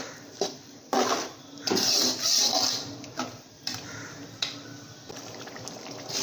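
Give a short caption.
Metal ladle scraping and knocking against the sides and bottom of a metal cooking pot while stirring a thick prawn masala gravy.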